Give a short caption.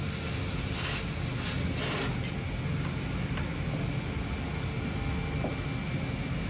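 A gas torch hisses steadily as it heats a steel strip.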